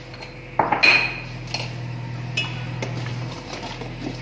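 Metal utensils clinking against a stainless steel pot while sugar is stirred into thick almond milk: a sharp ringing clink about a second in, then lighter knocks and scrapes. A steady low hum runs underneath.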